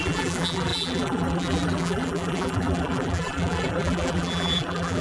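Steady road traffic noise with a low rumble of passing vehicles, and a few short vehicle horn toots about a second in and again near the end.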